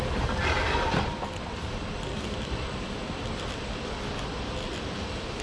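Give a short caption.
Escalator running: a steady mechanical rumble with a constant hum.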